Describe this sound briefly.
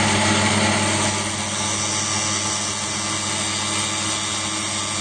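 775 DC hobby motor belt-driving a small tool-post grinder spindle, its wheel grinding induction-hardened steel: a steady motor hum and whine with grinding hiss.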